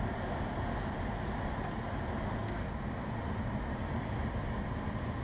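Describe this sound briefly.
Steady rush of air streaming over the canopy of an IS-28B2 glider in flight, heard inside the cockpit as an even, unbroken noise.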